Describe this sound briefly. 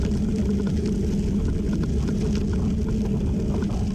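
Steady low rumble of wind and tyre noise from travelling along a gravel trail, sped up to double speed.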